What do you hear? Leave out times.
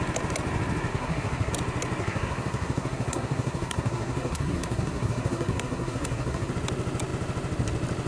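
Honda Forza MF13 scooter's single-cylinder engine idling through its stock exhaust.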